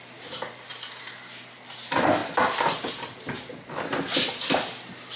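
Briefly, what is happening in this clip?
Wooden tortilla press being worked by hand.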